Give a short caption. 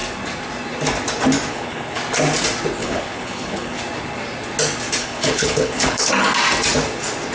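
Dogs moving about on a hardwood kitchen floor beside open wooden drawers.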